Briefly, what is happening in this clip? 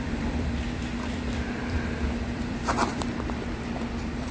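Small handling sounds: a few soft clicks and rustles of a plastic cup and wooden skewers as mini marshmallows are picked out and pushed onto the skewers, over a steady low hum.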